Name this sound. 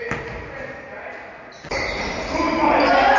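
basketball game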